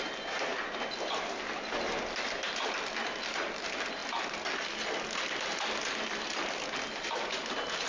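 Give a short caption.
Packaging-line machinery running: a dense, irregular clatter of sharp clicks over a steady hiss.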